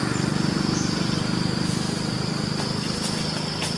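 Insects trilling in the forest: one steady, high, unbroken tone, faint, with a low pulsing hum beneath it.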